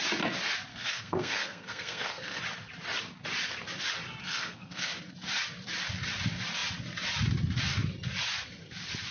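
A soft grass broom sweeping a bare concrete floor in quick, even strokes, about three swishes a second.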